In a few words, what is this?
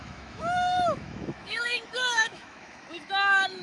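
voice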